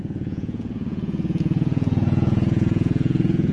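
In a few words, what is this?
motorbike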